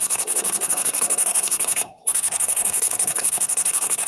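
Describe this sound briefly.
A wooden tool handle being sanded by hand on a sheet of sandpaper.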